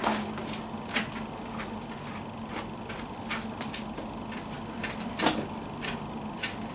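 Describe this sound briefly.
Thin Bible pages being leafed through by hand: irregular soft flicks and rustles of paper.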